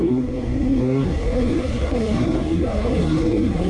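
Yamaha YZ450FX dirt bike's single-cylinder four-stroke engine being ridden, its pitch rising and falling again and again as the throttle is worked: a "brap, brap, brap".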